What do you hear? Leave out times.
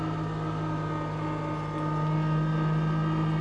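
Kubota LX2610 compact tractor's three-cylinder diesel engine running steadily at high revs while driving the front-mount snow blower through snow.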